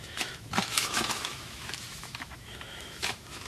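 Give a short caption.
Clear plastic bags and old wax-paper candy wrappers crinkling and rustling as they are handled, in irregular bursts with a few sharper crackles.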